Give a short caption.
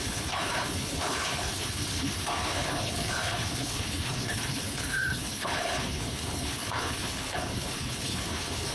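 Sliced peppers and onions sizzling on a Blackstone flat-top griddle, a steady frying hiss.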